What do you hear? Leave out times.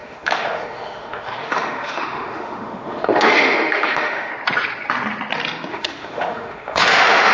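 Hockey skate blades scraping and carving on rink ice in several separate strokes, with sharp clicks and knocks scattered between them.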